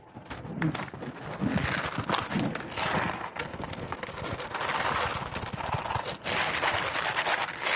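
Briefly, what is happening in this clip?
Plastic bag crinkling and crackling in a hand as raw meat is tipped out of it, a dense run of crackles with brief dips.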